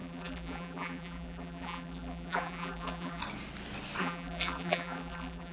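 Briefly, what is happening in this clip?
German shepherd–Labrador mix dog giving several short whimpers as she mouths a giant plush teddy bear.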